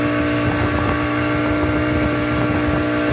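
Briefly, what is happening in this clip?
Tow boat's engine running steadily at speed while pulling a banana boat, over the rush of water and wind.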